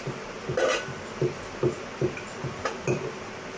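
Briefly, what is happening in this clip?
Kitchen clatter of chapati-making: scattered knocks of a wooden rolling pin on the counter and clinks of a metal spatula against the pan.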